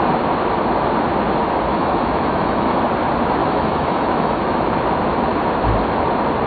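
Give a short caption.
Loud, steady rush of a waterfall pouring into a rock plunge pool, with splashing as people slide down the falls into the water.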